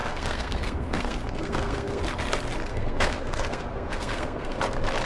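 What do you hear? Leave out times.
Plastic parts bags crinkling and rustling in irregular bursts as hands shuffle them and press them down into a foam packing tray.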